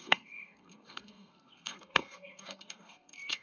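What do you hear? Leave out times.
A long heavy knife chopping raw country chicken into pieces on a wooden log block.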